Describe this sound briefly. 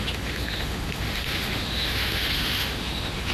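Plants rustling with small sharp snaps as puha is picked by hand, while a small bird gives five short, high, evenly spaced chirps.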